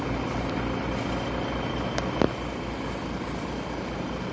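Hydraulic excavator's diesel engine running steadily, with an even low throb. A single sharp knock about two and a half seconds in.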